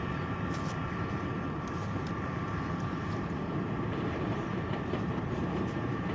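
A steady engine-like rumble with a constant faint whine, and a few light clicks.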